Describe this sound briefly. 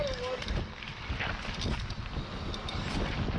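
Steady wind buffeting the microphone, with scattered clicks and knocks from the spinning reel and gear being handled.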